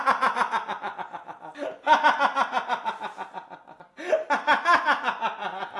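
A man laughing hard in three long bouts of rapid, pulsing laughter, each trailing off, with short breaks about two and four seconds in.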